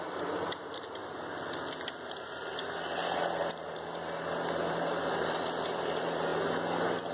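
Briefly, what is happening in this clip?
John Deere 548E grapple skidder's diesel engine running steadily, a low drone.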